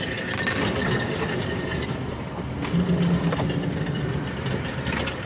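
Steady vehicle noise heard inside a car's cabin, with a few light clicks and knocks.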